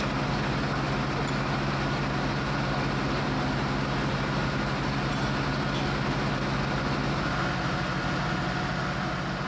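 Engine of fire-brigade equipment running steadily at an even pitch. The sound fades out near the end.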